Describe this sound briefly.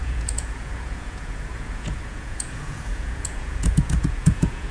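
Computer mouse and keyboard being used: sharp clicks, some in quick pairs.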